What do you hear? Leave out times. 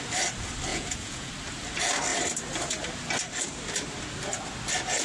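Hands working a cable into the plastic cable channel of a fiber laser cutting machine: irregular clicks and rubbing of plastic and cable.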